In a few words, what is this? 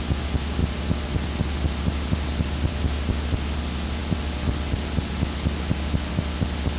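hum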